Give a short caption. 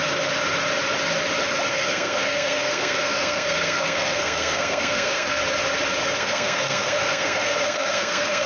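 Microbubble generator running: water and air jetting from a venturi outlet into a foaming tank, a steady rushing hiss with a constant hum from the pump.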